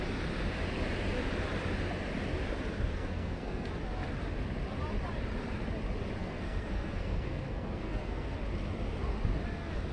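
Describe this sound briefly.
Beach ambience: gentle surf washing on the shore and a steady wind buffeting the microphone, with the chatter of a crowded beach beneath.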